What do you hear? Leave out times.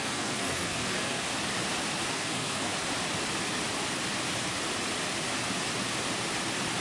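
Steady rush of the Upper Vernal Fall waterfall on the Merced River, pouring over granite: a loud, even hiss that does not let up.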